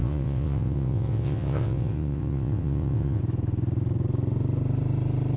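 Small petrol engine running steadily at an even speed.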